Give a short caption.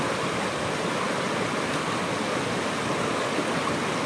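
Shallow mountain stream rushing over rocks.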